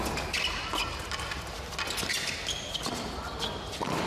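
Tennis rally on a hard court: racquets striking the ball in sharp pops a second or so apart, with short high sneaker squeaks on the court surface between shots.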